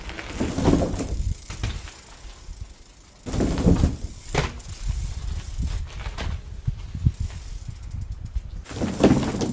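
A bicycle rides over homemade wooden pallet-and-plywood ramps: the tyres rumble over gravel, the boards knock and rattle under the wheels, and a loud thump comes near the end.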